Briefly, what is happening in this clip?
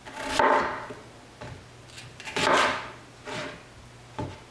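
Chef's knife cutting a peeled white onion into quarters on a plastic cutting board.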